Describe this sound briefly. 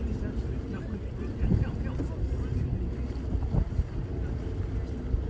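Steady low drone of a boat's engine underway on a canal, with water noise and wind buffeting the microphone.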